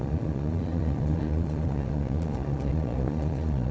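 ATR 42-600's turboprop engines and propellers running at low power while the plane taxis, a steady drone heard from inside the cabin.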